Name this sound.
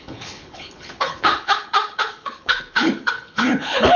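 laughter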